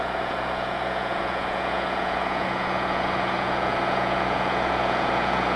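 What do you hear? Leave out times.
A small John Deere tractor's engine runs steadily while the tractor pushes snow with a rear blade, growing a little louder as it comes closer.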